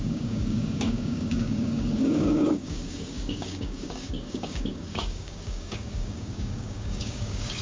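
Gas wok burner roaring under a wok while a steel ladle scrapes and clinks against the wok in a stir-fry, with food sizzling. The burner's roar drops away about two and a half seconds in, leaving the ladle strokes and sizzle.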